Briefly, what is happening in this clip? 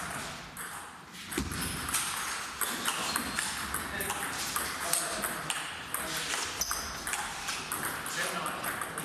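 Table tennis ball clicking off the table and the players' bats in rallies: quick runs of sharp ticks, with short breaks between points.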